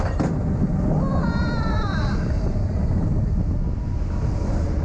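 Expedition Everest roller coaster train running along its track, with a heavy low rumble and wind buffeting the microphone. About one and a half seconds in, a short rising voice call from a rider cuts through.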